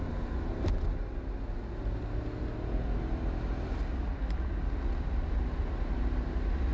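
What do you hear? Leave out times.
Lancia Thema 8.32 on the move, its Ferrari V8 running steadily under a continuous low rumble of road and tyre noise.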